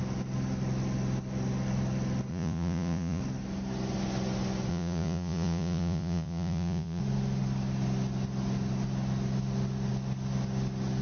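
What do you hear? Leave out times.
Cessna 210's six-cylinder piston engine and propeller droning steadily, heard from inside the cabin during takeoff and the climb-out.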